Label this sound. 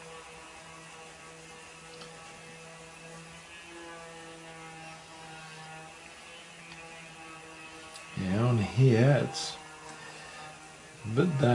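motor hum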